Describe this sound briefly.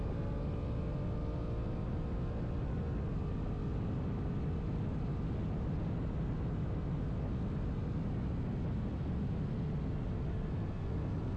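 Heavy wind rush on the microphone over a Honda NT1100's parallel-twin engine running at highway speed.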